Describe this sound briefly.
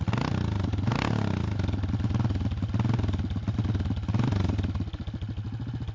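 A classic motocross bike engine running at a fast, wavering idle with the rider on board.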